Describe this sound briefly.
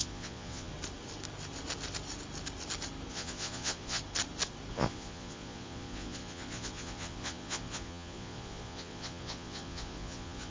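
Long acrylic fingernails scratching and tapping on a cornrowed scalp, making crisp, scratchy clicks.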